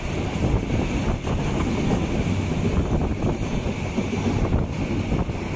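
Wind buffeting the microphone at the open window of a moving passenger train, over the train's steady running noise on the track.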